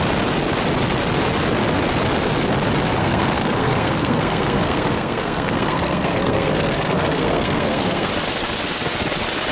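Loud wind buffeting the microphone over the running engine and water rush of an open speedboat at speed. From about halfway through, faint steady engine tones join in as a second speedboat runs close alongside.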